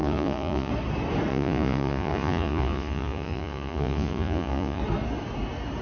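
Running noise inside a JR East E131 series 80 subseries electric train under way: a steady low rumble from wheels on rail, with a few short clacks as the wheels pass over rail joints.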